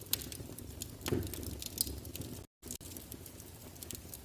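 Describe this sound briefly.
Wood fire burning in a closed fireplace insert, crackling with irregular sharp pops over a low steady rush, a few pops much louder than the rest.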